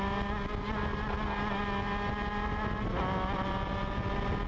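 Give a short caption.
Shifter kart's two-stroke engine heard onboard under hard acceleration.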